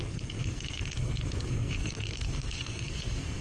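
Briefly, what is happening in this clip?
Shoreline ambience: a steady low rumble of wind and small waves on the camera's microphone, with many short scattered crackles and ticks over it.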